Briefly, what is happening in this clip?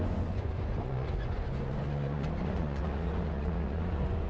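Turbocharged Polaris RZR side-by-side engine under way on a dirt trail, heard from inside the cab.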